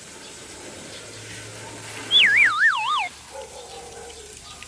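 A single whistle-like tone about two and a half seconds in, falling from high to low while wavering up and down about four times, lasting about a second, over faint background noise.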